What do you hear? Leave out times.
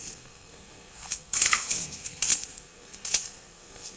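Handling noise: irregular light clicks and taps of small plastic and metal items being moved about.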